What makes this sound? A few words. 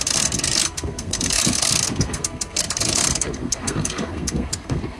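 fishing reel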